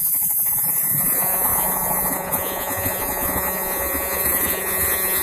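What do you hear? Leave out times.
Small outboard motor on a jon boat running steadily under way.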